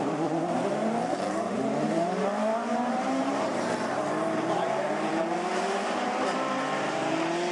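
Several autocross race cars of the over-1600 cc class running hard on a dirt track, their engine notes overlapping, each climbing in pitch and dropping back with gear changes.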